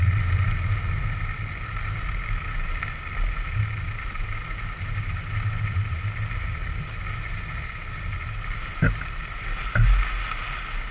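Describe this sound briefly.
Skis running on groomed snow: a steady scraping hiss with low wind rumble on the camera microphone.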